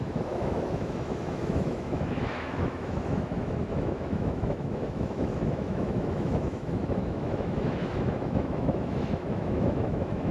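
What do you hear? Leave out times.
Wind rushing and buffeting over the microphone of a motorcycle riding at speed, a loud steady rush that swells briefly a few times.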